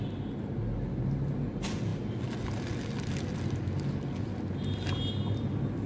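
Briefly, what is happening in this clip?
Steady low background hum.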